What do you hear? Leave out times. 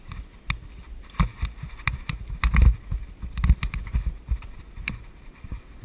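Mountain bike rolling along a dirt singletrack trail: a low, uneven rumble from tyres and frame over the ground, with frequent clicks, knocks and rattles as the bike hits bumps, roots and twigs.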